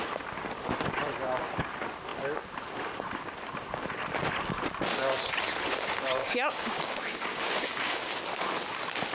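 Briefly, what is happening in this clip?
Footsteps pushing through dense forest undergrowth: leaves and brush rustling, with frequent twigs snapping underfoot and a few louder snaps.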